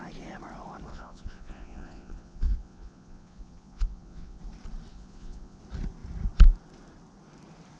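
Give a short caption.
Close handling noise of a GoPro camera being strapped into place: rustling, scraping and small clicks against the microphone.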